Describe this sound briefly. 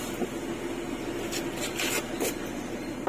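Honda Brio's four-cylinder engine idling with the air conditioning on, a steady hum inside the cabin, while the driver's door is unlatched and swung open with a few clicks.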